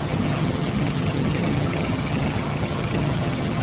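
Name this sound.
bus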